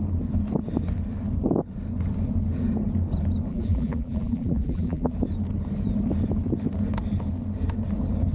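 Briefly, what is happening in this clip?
Wind buffeting the microphone while a mountain bike rolls along a dirt trail: a steady low rumble of wind and tyre noise, with scattered clicks and rattles from the bike over bumps.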